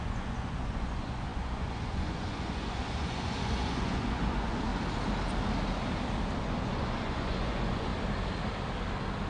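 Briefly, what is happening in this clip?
Road traffic.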